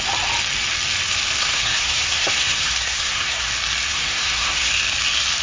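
Steady sizzling from barbecue sauce dripping onto the hot grate of a Big Green Egg kamado smoker as venison ribs are basted with a brush.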